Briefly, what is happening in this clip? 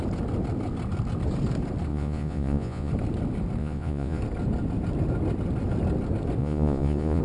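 Small crabbing boat's motor running at idle, a steady low rumble mixed with wind and water noise as the boat works slowly along a trotline.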